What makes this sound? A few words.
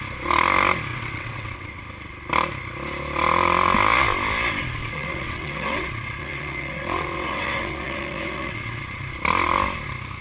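ATV engine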